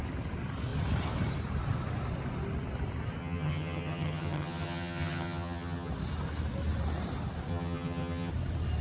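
Wind buffeting the microphone by the sea: a steady low rumble with a fainter hiss of water over it.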